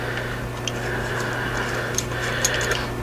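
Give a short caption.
A few light metallic ticks and clicks as the cap is fitted and threaded back onto a rebuildable vape atomizer, over a steady low hum.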